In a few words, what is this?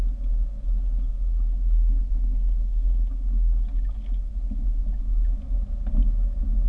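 car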